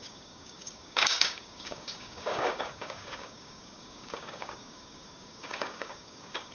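Short scrapes and small clicks, scattered a second or so apart, of hands fitting washers and bolts into the holes of a front splitter.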